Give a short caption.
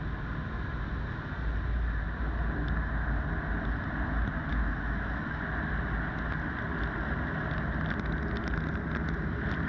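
D&S IQ soft-touch in-bay car wash running over the car: water spray rushing over the hood and a heavy steady rumble from the wash machinery.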